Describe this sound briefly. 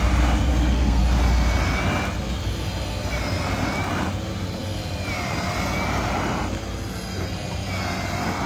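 EGO battery-powered multi-tool power head driving a rubber-paddle power broom, sweeping gravel out of grass.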